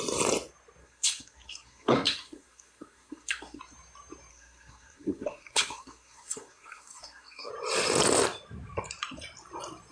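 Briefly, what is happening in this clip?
A man slurping hot soup broth from a bowl held to his mouth: about a dozen noisy slurps and sips with short gaps between them.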